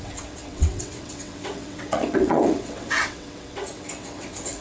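Curved grooming shears snipping the hair on a dog's paw: quick, light snips in two runs, the first in the opening second and a half and the second near the end. A brief louder sound comes about halfway through.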